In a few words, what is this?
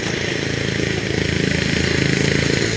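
engine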